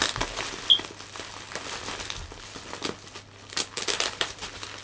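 Bubble wrap and plastic packaging crinkling and crackling irregularly as it is handled, with a short high squeak about a second in.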